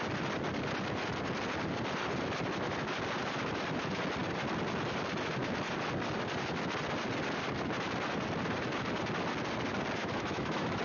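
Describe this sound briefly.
Loud, steady wind buffeting the microphone in an open-topped limousine driving at speed, with the car's road noise mixed in.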